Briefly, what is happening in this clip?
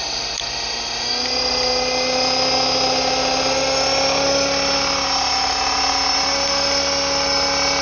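Electric Align T-REX 450 RC helicopter spooling up.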